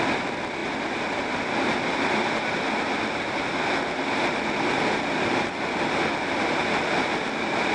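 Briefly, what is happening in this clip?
Steady tyre and wind noise inside a car driving along a highway.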